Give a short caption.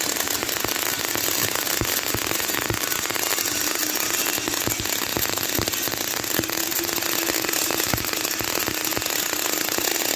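Electric arc welding: the arc crackling and sizzling steadily.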